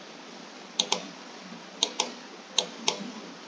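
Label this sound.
click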